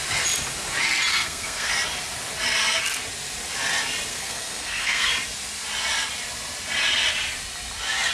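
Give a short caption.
Steam locomotive hissing steam, with regular puffs of exhaust.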